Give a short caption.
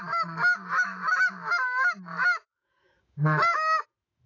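Homemade Canada goose (honker) call with a shaved-down light reed and a 7/8-inch mouthpiece, blown in a series of honks and quick runs of clucks, each note breaking from a low tone to a high one. It sounds kind of raspy and a little too easy to run through the notes, a sign that the reed is too light and the call should be tuned higher and stiffened.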